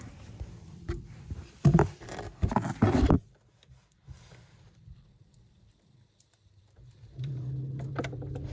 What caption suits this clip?
Sound effects > Objects / House appliances
Putting iPhone in Freezer
Hear my place my iPhone in a Samsung Freezer, and take it out again. I wanted to record the ice crackling, but then there was a pretty nice hum :).
binaural, boxed-in, buzz, buzzing, cooler, crackling, field-recording, freezer, fridge, heat-pump, hum, humming, ijskast, industrial, iPhone, iphone-13-mini, koelkast, machine, muffled, noise, noises, refrigerator